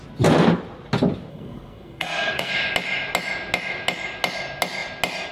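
A mallet beating on the flywheel puller of a Mercury Pro XS 250 two-stroke powerhead: about a dozen quick, even blows at nearly three a second, with the steel ringing under them, trying to shock the flywheel off the crankshaft. It does not budge, because the flywheel has fused onto the crank. A short loud rush of noise comes about half a second in, before the blows start.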